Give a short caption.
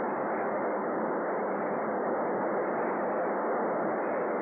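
Elevated railway train running along its steel structure: a steady rumble and rattle of wheels on rails.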